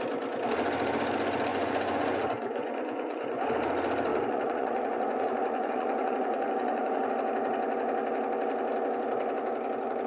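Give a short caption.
Domestic sewing machine running steadily while free-motion quilting.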